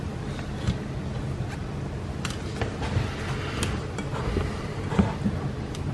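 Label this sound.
plastic bag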